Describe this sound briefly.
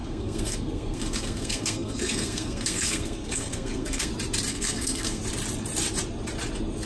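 Dry onion skins crackling and rustling as a white onion is peeled with a small knife, with scattered short scrapes and clicks.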